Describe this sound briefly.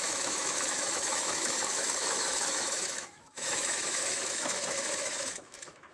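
Sewing machine stitching a seam. It runs in stretches.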